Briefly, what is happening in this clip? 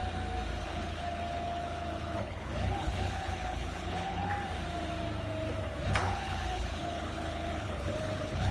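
Hyster S50FT propane forklift running.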